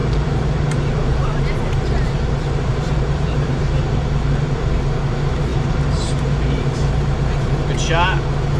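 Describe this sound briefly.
Race car engines on the dirt oval, their pitch repeatedly rising and falling as they accelerate down the straights and back off for the corners.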